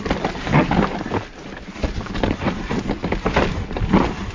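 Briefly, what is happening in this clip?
Mountain bike descending a rocky, leaf-strewn trail, heard from a handlebar-mounted action camera: wind buffets the microphone while the tyres run over stones and dry leaves and the bike rattles over the bumps.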